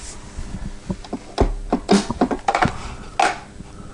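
Computer keyboard keys and mouse buttons clicking irregularly at a desk, with two louder clacks about two and three and a half seconds in.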